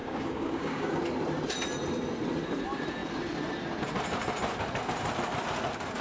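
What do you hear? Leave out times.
A siren's wail.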